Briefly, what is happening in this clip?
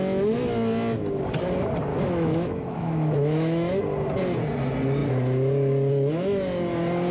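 Drift car's engine revving hard through a competition run.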